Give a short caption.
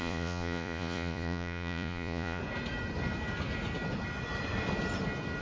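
Double-stack intermodal freight cars rolling through a grade crossing, a loud steady rumble and clatter of wheels on rail, over the ringing of the crossing bell.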